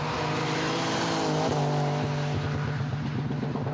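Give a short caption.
Twin-turbocharged Toyota Estima minivan's engine being driven hard on a race circuit.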